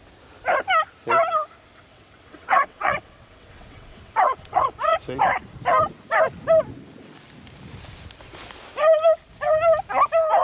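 Two beagle hounds giving tongue on a rabbit's scent: short, pitched barks, first in ones and twos, then in quick runs that come thickest about nine seconds in.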